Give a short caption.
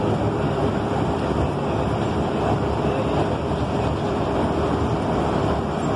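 Inside a city transit bus on the move: steady engine and road rumble.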